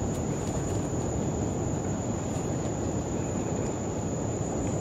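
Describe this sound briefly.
Steady high-pitched insect drone holding one pitch, over an even low hiss of rainforest ambience, with a few faint ticks.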